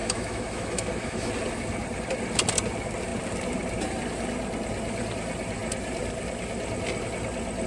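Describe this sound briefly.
Fishing boat's motor running steadily under way, with a constant hum and water and wind noise.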